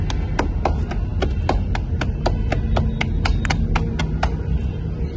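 Dough for a radish-stuffed paratha being patted flat between the palms by hand: a run of quick slaps, about four or five a second, that stops about two-thirds of the way through. One louder knock comes near the end.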